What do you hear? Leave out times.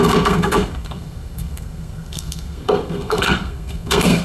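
Small metal guitar tuner parts clicking and clinking as a set of no-line Kluson tuners is fitted into a guitar headstock, with knocks of the wooden neck being handled. A handful of sharp clicks.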